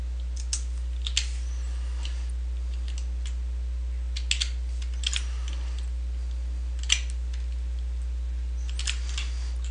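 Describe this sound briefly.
Computer keyboard keys tapped in short, scattered bursts with pauses between, over a steady low hum.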